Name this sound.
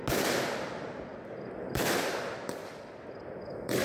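fireworks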